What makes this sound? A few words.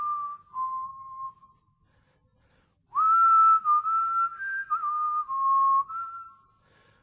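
whistling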